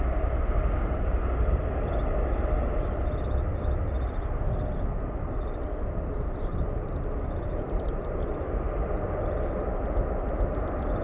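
Boeing 777-300ER's twin GE90-115B turbofans at takeoff thrust as the jet lifts off and climbs away: a steady deep rumble with a droning tone that slowly fades.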